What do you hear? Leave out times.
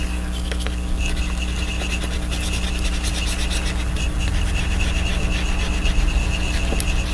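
Fingertips rubbing a rub-on transfer down onto a paper tag through its carrier sheet.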